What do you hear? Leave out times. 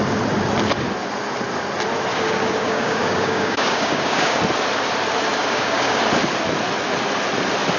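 Wind buffeting the microphone and water rushing past a moving motorboat, a steady loud noise.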